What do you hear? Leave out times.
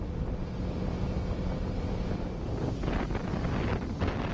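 Wind rushing over the microphone of a boat under way.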